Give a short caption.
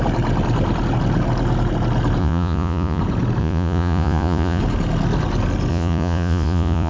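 Small tiller outboard motor running steadily with the boat underway, a constant low drone.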